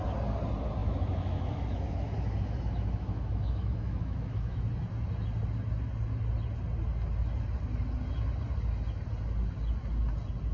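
Pickup trucks driving past one after another on a road, their engine and tyre noise over a steady low rumble.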